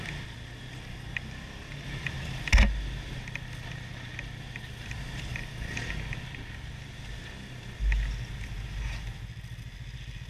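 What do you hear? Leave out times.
Snowmobile engine running steadily while riding a snow trail, heard from the machine itself.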